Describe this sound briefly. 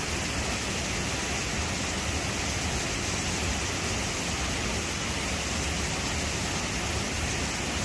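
Steady rush of water from a mountain creek or waterfall, an even hiss with no breaks.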